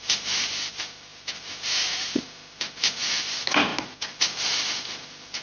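Handling sounds of a small skincare squeeze tube and fingers at a vanity: soft rustles and light taps and clicks, with one sharper click a little under four seconds in.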